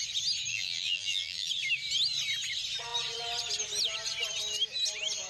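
Dense chorus of many caged songbirds chirping and whistling at once, an oriental magpie-robin (kacer) among them.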